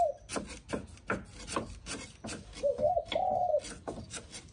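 A knife chopping on a wooden cutting board in irregular strokes, about three a second. A dove coos in the background, briefly at the start and again in a longer phrase about three seconds in.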